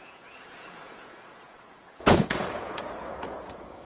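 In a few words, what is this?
gunshot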